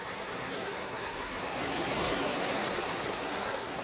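Ocean surf breaking on a beach: a steady rushing wash of waves that grows louder over the first two seconds, then holds.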